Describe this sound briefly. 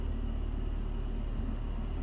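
Steady low hum under a faint even hiss, with no distinct events: unidentified background noise.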